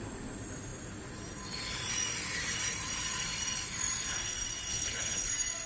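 Passenger train's wheels squealing against the rails, a shrill high-pitched screech with several tones that sets in about one and a half seconds in and holds steady over the train's low running rumble.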